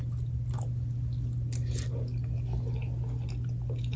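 A person chewing a mouthful of baked penne pasta close to the microphone, with scattered soft wet mouth clicks. A steady low hum runs underneath.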